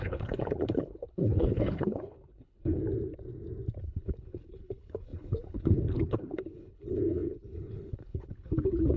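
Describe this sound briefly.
Underwater camera audio: muffled water rushing and gurgling around the housing as a freediver moves through the water. The sound changes abruptly a few times where clips are cut together.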